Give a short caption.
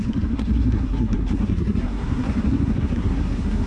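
Adventure motorcycle engine running loud and steady.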